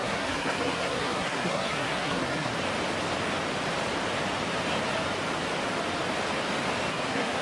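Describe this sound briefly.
Steady rush of whitewater rapids churning through a canoe slalom course.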